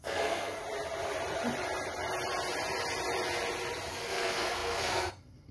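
Kitchen tap running into the sink in a steady stream for about five seconds, turned on and off abruptly.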